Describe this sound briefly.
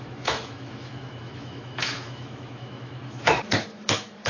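Raw octopus being beaten to tenderize it: two heavy slaps onto a worktable.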